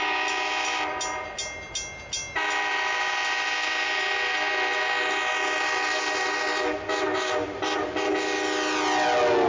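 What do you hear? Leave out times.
Grade crossing bell ringing in quick, even strokes as a CTrail train approaches.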